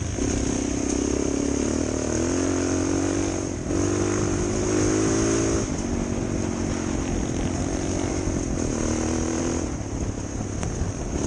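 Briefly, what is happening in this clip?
Suzuki DR 400 dual-sport motorcycle's single-cylinder four-stroke engine running under way.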